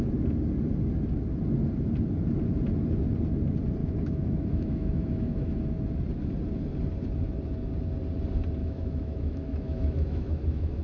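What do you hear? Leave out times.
Cabin noise of a Boeing 767-400ER on its landing rollout.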